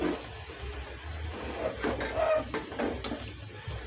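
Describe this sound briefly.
A plastic spatula turning shredded cabbage and carrots in a stainless steel pot: irregular scraping and rustling.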